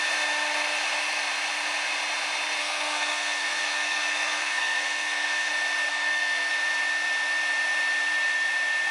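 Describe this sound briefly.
CNC router spindle running at a steady high-pitched whine while its bit carves a relief into an acrylic sheet, over an even hiss of cutting.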